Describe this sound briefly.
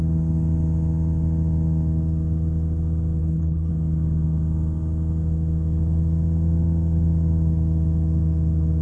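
Rotax 582 two-stroke twin engine and propeller of a Chinook Plus 2 ultralight running at steady cruise power in flight, a constant even drone.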